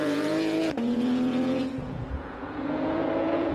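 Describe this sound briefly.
Porsche 911 GT3's naturally aspirated flat-six engine pulling hard at high revs, the pitch climbing in several pulls with breaks between them.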